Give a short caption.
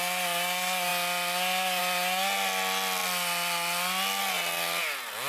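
Petrol chainsaw running at full throttle while cutting into a tree trunk, with a steady high engine note.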